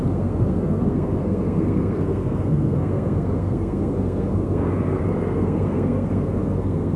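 Steady murmur of a large arena crowd heard through an old TV broadcast, with a low hum underneath.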